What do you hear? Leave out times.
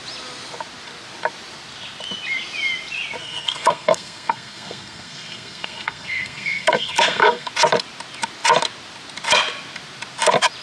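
Sharp wooden knocks, typical of a knife chopping on a cutting board: a few scattered strokes.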